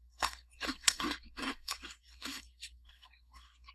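Mouth chewing a crisp Glico Pretz baked pretzel stick: a quick run of dry crunches for about three seconds, then sparser, fainter ones.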